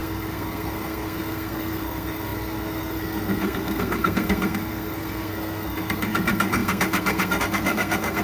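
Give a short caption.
Metal-turning lathe running with a steady hum while it turns a bronze brake-cylinder casting.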